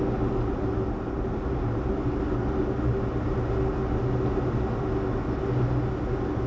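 Car driving at highway speed, heard from inside the cabin: steady tyre and road noise with a constant low engine drone.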